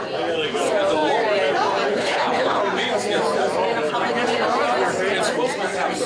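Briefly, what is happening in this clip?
Indistinct chatter of several people talking at once, with overlapping voices and no one speaker standing out.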